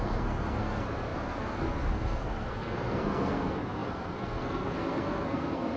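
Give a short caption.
Front-load garbage truck working a dumpster: the engine revs up and down to drive the hydraulic lift arms.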